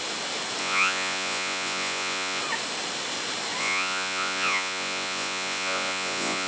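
Newborn puppies giving faint, high squeaky cries: a few short rising squeals, the loudest about a second in and a cluster of them around four seconds in.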